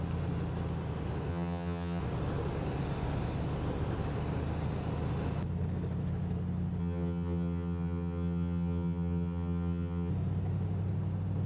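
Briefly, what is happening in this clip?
Steady drone of a car or truck heard from inside the cab while driving over snow and ice: a constant engine hum with road noise.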